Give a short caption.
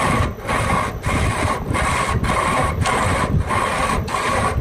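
Wood being worked with a tool in quick repeated strokes.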